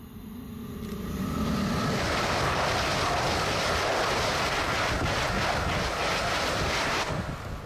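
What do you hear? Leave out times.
ICE high-speed electric train passing at speed.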